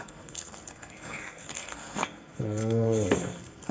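Cardboard box being torn open and the plastic wrap around a gas spring crinkling: a run of crackles and short rips. About two and a half seconds in, a held voice-like call lasting under a second is the loudest sound.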